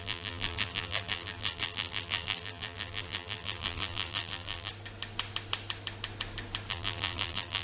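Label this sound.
laser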